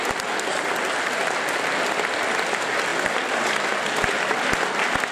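A large audience in a packed hall applauding steadily: a dense, even clatter of many hands clapping.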